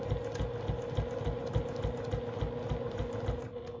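Domestic sewing machine running at a steady speed, its motor humming under an even rhythm of needle strokes while it stitches binding through a quilted table runner.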